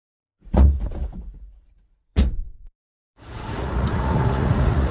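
Car sounds: two heavy thuds about a second and a half apart, each fading quickly. Then a steady rushing noise swells in about halfway and keeps going, with a brief faint whine in it.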